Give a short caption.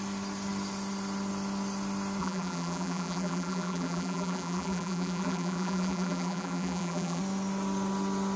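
Electric pulveriser grinder running steadily with a low hum and whine as green cardamom pods are fed in and ground.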